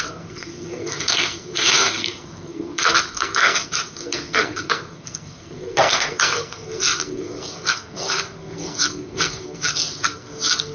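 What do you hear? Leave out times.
Perlite granules crunching and rustling in a thin plastic cup as a geranium cutting is pushed in and the perlite is pressed and poked around its stem. It comes as an irregular run of short, faint scratchy crunches.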